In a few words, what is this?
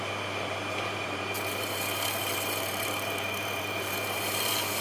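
wood lathe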